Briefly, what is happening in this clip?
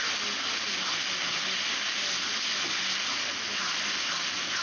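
Food sizzling steadily in hot oil in a cooking pan.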